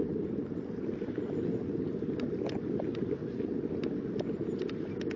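Wind buffeting the microphone of a camera on a moving bicycle: a loud, steady low rumble, with scattered light clicks and rattles on top.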